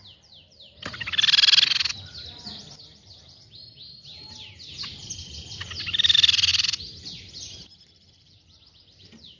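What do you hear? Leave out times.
Crescent-chested babbler (tepus pipi perak) calling.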